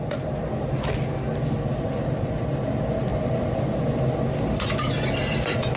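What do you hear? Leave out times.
Metal candy scrapers and tools clinking and scraping on a stainless-steel bench as a batch of hot candy is worked.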